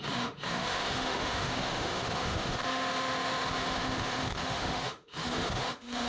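Cordless hammer drill drilling into the wall. Its motor is pulsed on and off a few times, then runs steadily for about four seconds, stops briefly, and gives two more short runs near the end.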